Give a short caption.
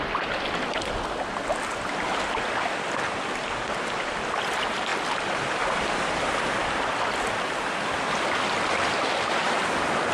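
Choppy sea water sloshing and splashing around a Prijon Seayak 500 LV sea kayak as it is paddled through waves, with wind on the microphone. A few sharper splashes stand out now and then.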